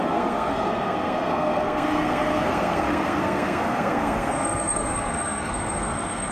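Fire truck's diesel engine running steadily, a loud even noise. A faint high whine joins it about two-thirds of the way through.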